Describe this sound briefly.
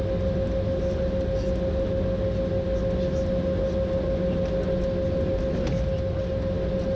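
Cabin noise of an Embraer 190 airliner taxiing on its GE CF34 turbofans: a steady low rumble with a constant mid-pitched whine.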